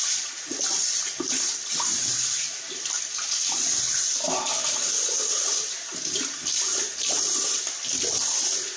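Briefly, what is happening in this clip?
Bathroom tap running into a sink, a steady hiss with irregular splashes and knocks, as a shaving brush is rinsed out under it.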